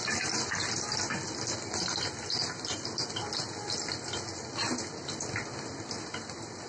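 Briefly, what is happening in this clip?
Finely chopped garlic frying in hot refined oil in a kadhai, a steady sizzle full of small crackles and spits.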